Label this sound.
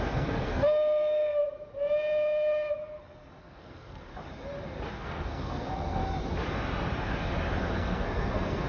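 steam whistle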